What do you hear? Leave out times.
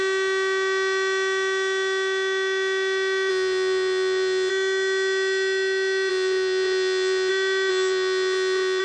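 Roof-mounted civil defence siren sounding the Austrian all-clear (Entwarnung) signal: one loud, unbroken tone held at a fixed pitch, neither rising nor falling. The steady tone is what marks it as the all-clear rather than a warning.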